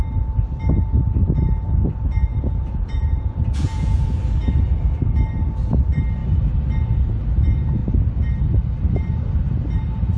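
CSX freight train's diesel locomotives rumbling steadily as they roll onto a wooden river trestle, with a rhythmic dinging about twice a second over the top. A brief rush of noise comes about three and a half seconds in.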